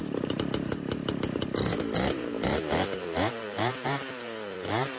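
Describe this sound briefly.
Shindaiwa E350AV 35cc air-cooled two-stroke chainsaw running.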